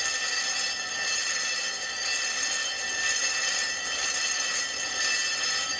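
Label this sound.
crossing bell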